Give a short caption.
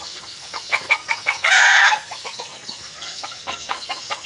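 A rooster calls loudly several times, short crows and clucks, over a steady fast ticking in the background.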